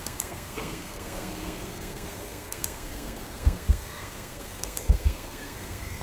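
Computer mouse clicking: a few light, sharp clicks spread through, and a little past the middle two pairs of dull low knocks, the loudest sounds. A steady low hum and hiss runs underneath.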